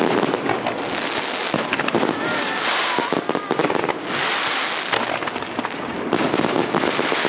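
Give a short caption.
Aerial fireworks display: a continuous barrage of bangs and crackling from shells bursting overhead.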